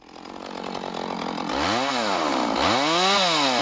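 Two-stroke chainsaw engine running. Its sound swells in over the first second or so, then the engine is revved up and dropped back three times, each rev a rising then falling whine.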